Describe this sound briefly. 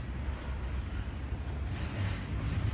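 Double-stack intermodal freight train rolling past: a steady low rumble of the well cars on the rails.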